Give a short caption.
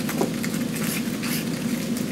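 Cockatiel's beak nibbling and tearing at a paper flower: faint, irregular little clicks and crinkles over a steady low room hum.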